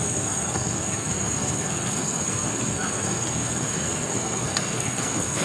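Steady, high-pitched buzzing drone of forest insects, unbroken throughout, with a couple of faint clicks near the end.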